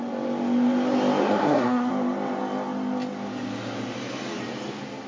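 A motor vehicle engine running steadily, growing louder about a second in and then easing off.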